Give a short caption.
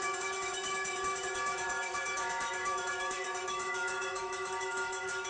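A hand-cranked siren holds a loud, steady wail throughout.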